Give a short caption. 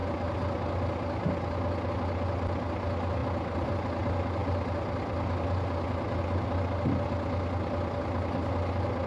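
The six-cylinder diesel of a Star 200 truck idling steadily in frost, an old engine whose injection pump elements and injector nozzles the owner calls very worn. A few short knocks sound over the idle.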